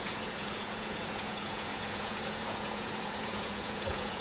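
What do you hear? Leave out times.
Small fuel pump running with a steady hum, drawing water- and sand-contaminated diesel through a fuel–water separator, with liquid flowing continuously.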